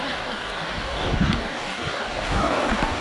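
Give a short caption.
Small waves washing on a sandbar's shore, with wind gusting unevenly on the microphone.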